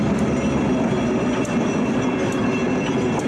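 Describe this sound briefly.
EMD SW1001 switcher locomotive's eight-cylinder 645 diesel engine running steadily as it rolls past.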